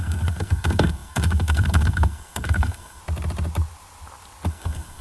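Computer keyboard typing: quick runs of keystrokes with a dull thud under each key, easing off briefly about three and a half seconds in and then picking up again.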